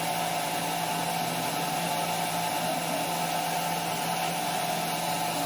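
CNC router spindle running at a steady speed, its small end mill cutting clear acrylic sheet, with a jet of compressed air hissing at the cutter to blow the chips clear. The hum and hiss stay constant throughout.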